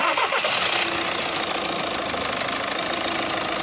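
Skoda Rapid's 1.6-litre four-cylinder diesel engine idling steadily, a little louder and rougher for about the first second.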